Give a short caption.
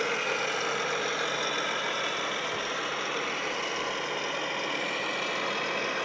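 Radio-controlled model construction trucks running, a scale Volvo A45G articulated hauler among them. The sound is a steady engine-like drone layered with whining tones that slowly fall and rise in pitch as the models drive.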